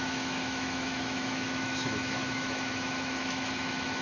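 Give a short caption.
Royal Master TG12x3 centerless grinder running with its main spindle switched on: a steady hum and even hiss with a faint constant high tone.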